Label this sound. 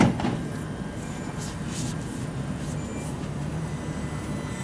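train doors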